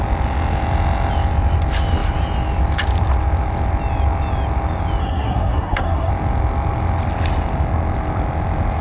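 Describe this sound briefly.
Steady low rumble with a faint steady hum.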